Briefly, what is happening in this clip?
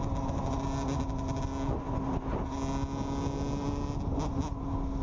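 Dirt bike engine running at speed, heard from on board, its revs climbing several times as it accelerates, with wind rushing over the microphone.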